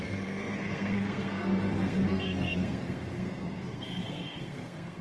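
A motor vehicle driving past on the road: its engine hum and road noise swell to a peak about two seconds in, then fade away. Short high chirps sound twice in the second half.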